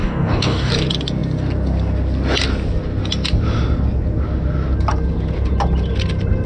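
Scattered light metallic clinks and clicks, about a dozen, irregularly spaced and sharpest just under two and a half seconds in, over a steady low rumble.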